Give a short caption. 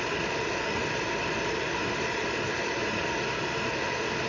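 Hair dryer blowing steadily.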